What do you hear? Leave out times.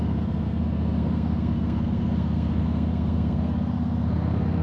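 Harley-Davidson V-twin motorcycle engine running steadily under way.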